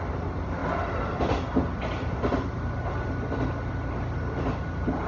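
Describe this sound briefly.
Diesel railcar running along the track, heard from inside: a steady rumble with irregular clicks of the wheels over rail joints.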